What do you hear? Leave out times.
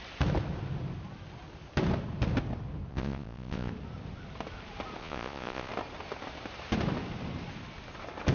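Aerial firework shells bursting with sharp booms.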